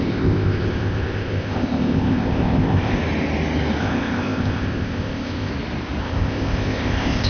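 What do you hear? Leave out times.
Road traffic passing on the street alongside.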